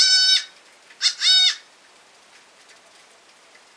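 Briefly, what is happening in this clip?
Baby goat bleating.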